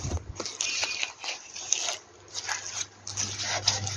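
Rustling and crinkling of a child's nylon parachute-fabric costume jacket being handled, its slippery lining gripped and turned over, with a few small clicks and scrapes.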